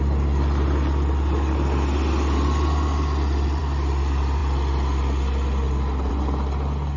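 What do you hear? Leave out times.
Bobcat 743 skid steer loader's engine running at a steady speed while the machine drives and turns.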